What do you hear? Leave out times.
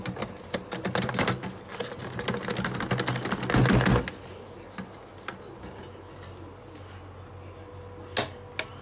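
Hard plastic clicks and taps from handling a Miele S381 vacuum cleaner's casing.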